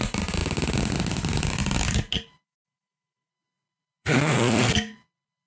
Hollow tube zipper sound
zipper, zip, plastic, along, nails, zipping, rattle, ridges, unzip, sliding